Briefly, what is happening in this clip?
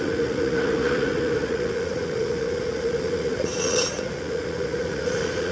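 Factory machinery running steadily with a constant whine over a noisy hum.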